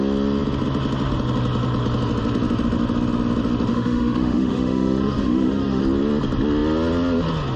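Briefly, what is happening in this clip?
KTM 300 two-stroke enduro dirt bike engine running under the rider, revving up in several rising sweeps as the bike accelerates along the trail, with steadier stretches in between.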